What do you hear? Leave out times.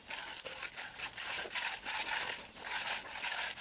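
A straightedge drawn back and forth across fresh cement-sand plaster on a wall, a steady rasping scrape in quick repeated strokes as the render is levelled.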